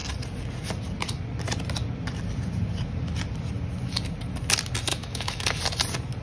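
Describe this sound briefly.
Trading cards being handled and flipped through: light, scattered clicks and slides of card stock over a low, steady hum.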